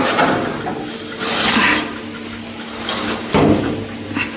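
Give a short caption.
A metal baking tray being put into a gas oven.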